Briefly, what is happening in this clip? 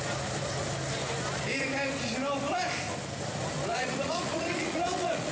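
Super stock pulling tractor's turbocharged diesel engine revving up and running at full throttle through a pull.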